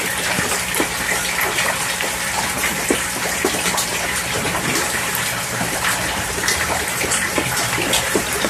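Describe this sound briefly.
Steady splashing and trickling of water at a garden fish pond, with many small, irregular drip-like ticks.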